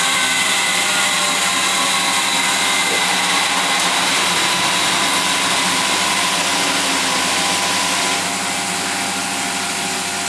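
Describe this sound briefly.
Miele W 425 front-loading washing machine's drum spin winding down.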